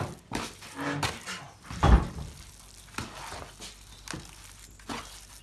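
Wooden spoon working a thick, wet pumpkin dough in a plastic bowl: irregular squelching, scraping strokes, with a heavier knock against the bowl about two seconds in.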